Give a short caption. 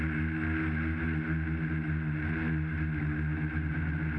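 Quadcopter's electric motors and propellers running at close range, heard through the GoPro mounted on the craft: a loud, steady hum of several tones whose pitch wavers slightly as it flies.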